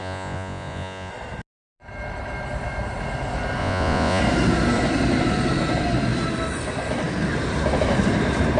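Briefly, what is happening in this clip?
Intermodal container freight trains rolling past at speed.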